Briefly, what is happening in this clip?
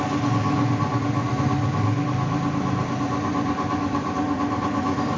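A motor or engine running steadily at a constant speed.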